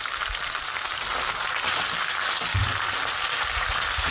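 Minced beef sizzling in hot oil with browned onions in a stainless steel pot, as a wooden spoon pushes and scrapes it around. The sizzle grows slightly louder as the meat takes the heat, with a few low knocks about three seconds in.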